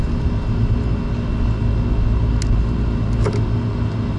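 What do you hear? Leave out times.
A steady motor hum, several even tones at once, with wind rumbling on the microphone and a few scattered sharp clicks.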